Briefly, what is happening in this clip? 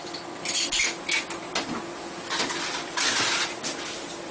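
Plastic nutrient bottle and measuring cap being handled and set down.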